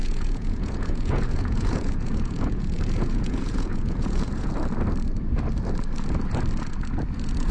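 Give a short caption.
Wind rushing over the microphone of a camera on a mountain bike riding downhill on a dirt fire road: a loud, steady low rush. Tyres roll over the packed dirt, and the bumps bring frequent small knocks and rattles.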